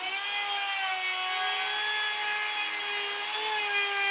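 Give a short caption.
Compact trim router running at high speed and cutting into a pine block along a template, a high whine whose pitch wavers with the load over a hiss of cutting.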